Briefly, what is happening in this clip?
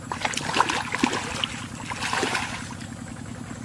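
Irregular sloshing and splashing of shallow muddy water as hands dig and grope in the mud for fish, with a louder run of splashes late on as she wades through the water. A faint steady low hum runs underneath.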